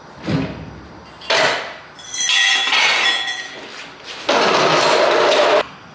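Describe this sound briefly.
Metal clanks and clinks of floor jacks being worked and pulled out from under a vehicle body as it settles onto a steel dolly.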